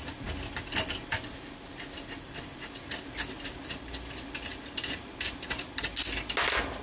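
Scattered faint clicks and taps as fingers work a wire connector off a large transformer's tap, with a louder cluster of clicks near the end.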